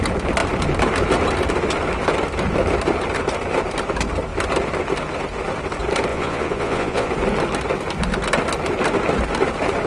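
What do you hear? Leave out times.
Steady heavy rain heard from indoors, with drops ticking on the window glass.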